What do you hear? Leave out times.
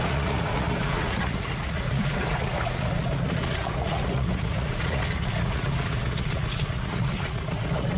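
A boat's motor running steadily, with wind and water noise.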